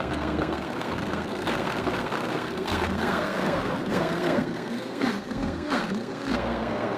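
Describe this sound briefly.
High-powered countertop blender running, ramped up from low speed toward high, churning raw rabbit meat, eggs and cream into a smooth forcemeat.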